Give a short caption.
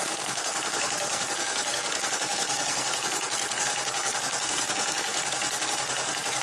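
Richpeace roll-to-roll multi-head embroidery machine stitching at speed: a fast, even clatter of needle strokes over a steady tone.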